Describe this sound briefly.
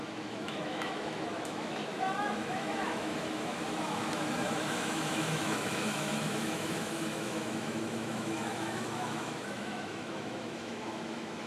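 Background voices of people talking in a velodrome over a steady low hum, consistent with the keirin pacing motorbike's engine running at an even speed ahead of the riders.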